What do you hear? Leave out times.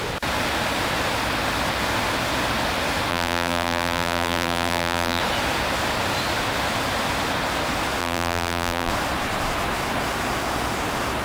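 River water rushing over a low weir.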